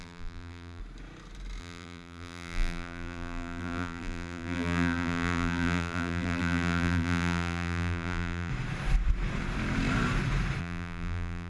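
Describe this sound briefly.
Dirt bike engine up close, being ridden along a dirt trail, its revs rising and falling repeatedly as the rider works the throttle.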